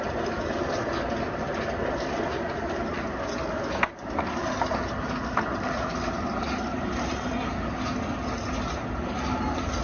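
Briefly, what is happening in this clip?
Horizontal band sawmill running with no log in the cut: a steady mechanical hum and rattle.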